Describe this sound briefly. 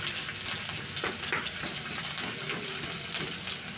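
Sliced onions hitting hot oil in a nonstick wok: a sudden loud sizzle that eases into steady frying. A spatula stirs and scrapes them around the pan, with sharp clicks now and then.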